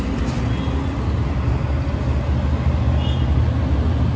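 Steady low rumble of road traffic, an even street din with no distinct events.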